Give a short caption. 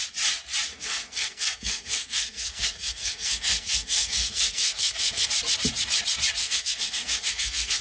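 Table-mounted router with a chamfer bit running steadily while chamfering the edge of an end-grain cutting board.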